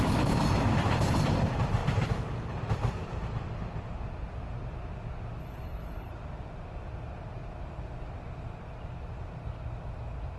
羅東林業文化園區, Yilan County - Trains traveling through
Birdsong, Trains traveling through, Traffic Sound
Zoom H6 MS+ Rode NT4
Yilan County, Taiwan